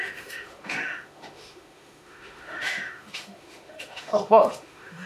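A cat meowing repeatedly, about four short meows that rise and fall in pitch. A louder, lower cry comes about four and a half seconds in.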